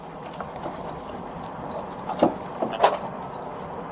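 Keys jangling, with a handful of sharp clicks as a patrol car's rear door handle is worked.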